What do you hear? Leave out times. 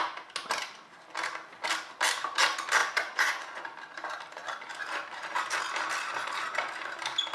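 Hand screwdriver backing out two screws that hold the CPU fan assembly in a Dell OptiPlex 745's steel case: a busy run of small metallic clicks and scrapes for each screw, with a brief pause between them.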